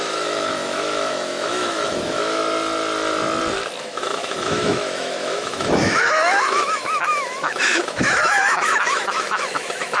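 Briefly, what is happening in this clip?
Lambretta scooter's single-cylinder two-stroke engine running at low speed with its pitch rising and falling as it crawls over a soft, rough gravel track.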